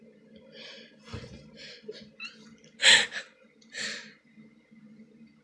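A cat scrabbling and clawing at a bath towel on a tile floor: a run of short rustling scuffs of fabric. The loudest comes about two and a half seconds in, with one more soon after.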